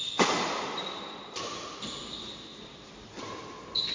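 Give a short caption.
Shuttlecock struck back and forth by badminton rackets in a doubles rally.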